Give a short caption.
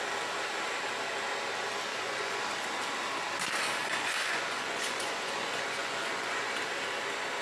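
Blowtorch flame hissing steadily as it heats the hot-end cylinder of a Stirling engine.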